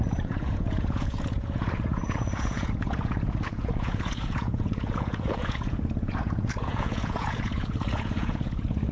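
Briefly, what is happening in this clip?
A boat's engine running steadily.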